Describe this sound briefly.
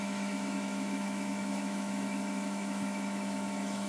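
Steady low electrical hum of running pond equipment.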